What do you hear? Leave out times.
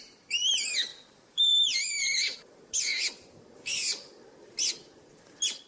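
Skunk calling: a series of about eight short, high-pitched squeaks and chirps, several of them warbling up and down in pitch.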